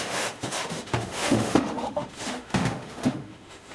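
Stone being chipped away from a wall by hand tools: a string of irregular sharp knocks, the sharpest one near the end.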